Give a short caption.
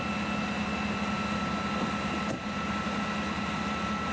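An engine idling steadily: a low hum with a constant high-pitched whine over it.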